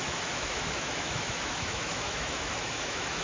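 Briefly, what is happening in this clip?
Heavy rain falling steadily.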